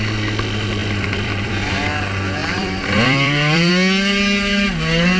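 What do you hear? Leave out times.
Tuned Piaggio Zip scooter's 95cc two-stroke kit engine, heard on board, revving hard and dropping back again and again as the throttle opens and closes through the corners.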